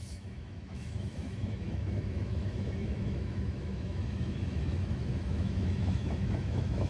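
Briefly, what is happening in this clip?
Covered hopper cars of a grain train rolling past at close range: a steady rumble of steel wheels on rail with a rhythmic clickety-clack over the rail joints.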